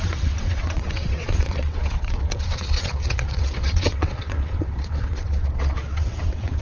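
Burning wood-pellet stove giving scattered small crackles and ticks over a low, uneven rumble of wind on the microphone.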